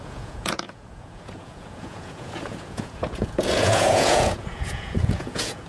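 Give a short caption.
A portable inverter generator being shifted and swivelled by hand on a truck-bed mat.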